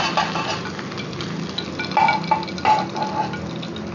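Fried egg sizzling in a small non-stick frying pan while a utensil scrapes under it, with sharp metallic clinks of utensil on pan about two and three seconds in.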